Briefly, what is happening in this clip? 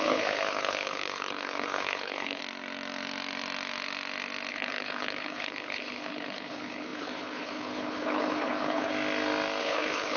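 The small engine of a caged kart running hard around a track, its note dipping as it slows for the bends and climbing again as it accelerates out.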